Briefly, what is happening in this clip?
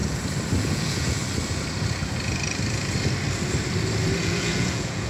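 Thunderstorm ambience at night: a steady low rumble with a hiss above it, with no sharp thunderclap.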